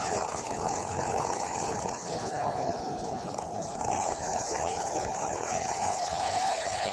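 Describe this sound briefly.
Two-stroke chainsaw running at high revs under load, ripping lengthwise through a teak log. Its pitch wavers up and down as the chain bites.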